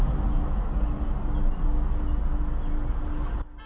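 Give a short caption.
Road noise inside a moving car, picked up by a dashcam.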